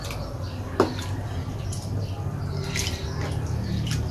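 Water poured from a plastic cup onto salted sliced red onions in a plate, then hands swishing and squeezing the onions in the water to rinse them: faint splashing and dripping, with a single sharp click about a second in.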